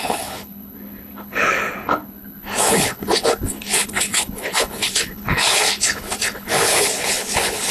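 Close-miked eating sounds of shredded spicy chicken being eaten: two breathy hisses at the start, then from about two and a half seconds in, wet chewing with many sharp mouth clicks and smacks.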